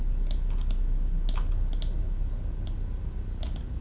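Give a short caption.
Scattered clicks of a computer mouse and keyboard, a dozen or so at irregular intervals, over a low steady hum.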